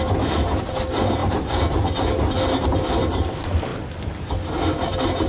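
Scrub sponge rubbing back and forth against the rubber door seal of a front-load washing machine in quick, repeated strokes, scrubbing mold and grime out of the gasket folds.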